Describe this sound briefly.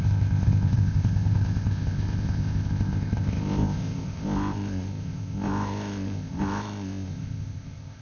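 BMW R1250R's 1254 cc boxer twin on its stock exhaust, idling and blipped on the throttle.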